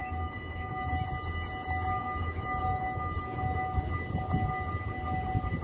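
Dutch level-crossing warning bells of the EBA type ringing steadily while the barriers lower, a steady multi-tone ring over a low rumble.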